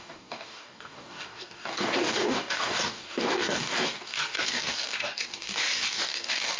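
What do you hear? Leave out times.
Clear plastic packaging bag crinkling and rustling as it is handled, in uneven bursts with short pauses, along with the handling of cardboard box inserts.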